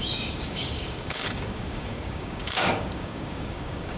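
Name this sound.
clicks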